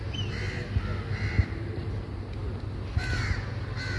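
Birds calling outdoors: several short, arching calls, one near the start, one about a second in, and a pair over the last second, over a low steady background rumble.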